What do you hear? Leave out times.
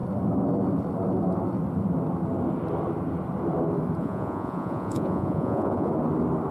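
Boeing 737-800's CFM56-7B jet engines as the airliner climbs out overhead after takeoff.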